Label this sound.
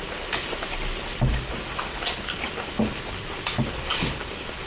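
eating noodles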